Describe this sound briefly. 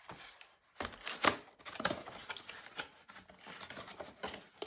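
Plastic wrapping crinkling and cardboard and moulded-pulp packaging rustling and scraping as it is handled, in irregular bursts.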